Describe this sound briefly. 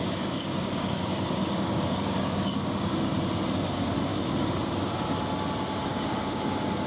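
John Deere X9 combine harvester and John Deere tractor engines running steadily in the wheat field, a continuous heavy machinery drone.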